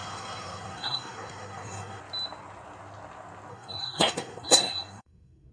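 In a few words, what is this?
frying pan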